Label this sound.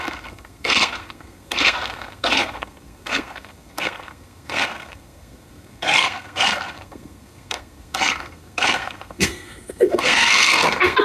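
RC car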